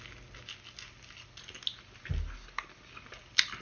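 A person biting into and chewing a grilled steak sandwich close to the microphone, with small crunches from the toasted panini bread. A brief low thump comes a little past halfway and a sharp click near the end.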